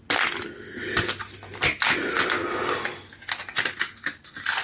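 Clear plastic packaging bag crinkling and rustling as it is handled, with irregular sharp clicks and crackles.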